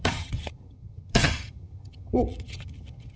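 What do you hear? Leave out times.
A wooden spoon knocking and scraping on a hard kitchen countertop while spreading thick croquette dough.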